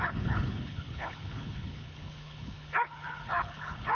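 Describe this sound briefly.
A dog barking.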